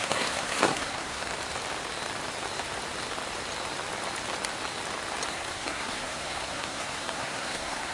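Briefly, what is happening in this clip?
Heavy rain falling on a nylon tarp shelter: a dense steady hiss of drops with fine, close drop hits.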